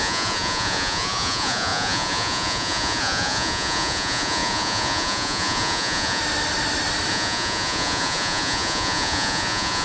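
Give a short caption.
FPV racing-quad motors and propellers whining steadily, the pitch dipping and rising as the throttle changes, recorded on the drone's onboard camera.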